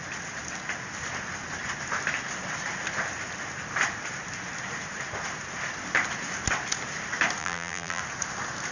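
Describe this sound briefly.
Heavy rain falling steadily, with many sharp drop ticks on nearby surfaces.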